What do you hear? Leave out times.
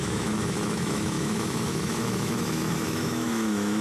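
Pulling vehicle's engine running at full throttle under load during a pull.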